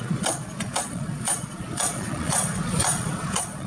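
Sharp, evenly spaced ticks or knocks, about two a second, over a faint steady low rumble.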